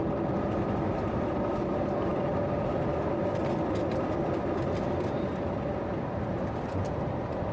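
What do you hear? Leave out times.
Airbus A321neo jet engines at takeoff power, heard inside the cabin from a window seat over the wing.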